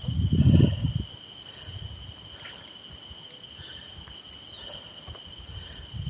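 Insects chirring in a steady, high-pitched chorus, with a few low rustling thumps in the first second.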